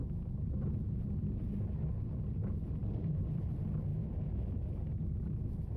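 Wind buffeting the microphone and the steady low rumble of a B&M launched wing coaster's train running along its steel track, heard from on board during the ride.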